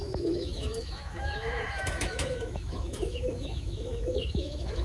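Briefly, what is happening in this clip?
Pigeons cooing over and over in low, wavering calls, with small birds chirping high above them and a steady low rumble underneath. A brief thump.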